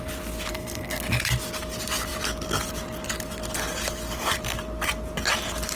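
Cardboard card-deck box being handled and its tuck flap pried open: scattered small clicks and scrapes of card stock, the sharpest click about a second in.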